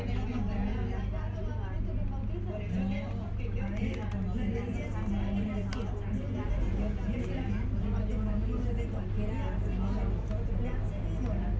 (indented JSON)
{
  "title": "Murcia, Murcia, Spain - bar of the train station",
  "date": "2016-03-09 12:00:00",
  "description": "A train station cafe with people talking and a tv set.",
  "latitude": "37.97",
  "longitude": "-1.13",
  "altitude": "47",
  "timezone": "Europe/Madrid"
}